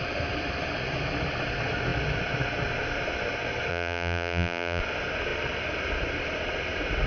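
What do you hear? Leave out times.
Muffled underwater noise with a steady mechanical hum, picked up by a camera submerged under harbor docks.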